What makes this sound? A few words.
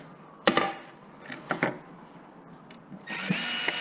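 power drill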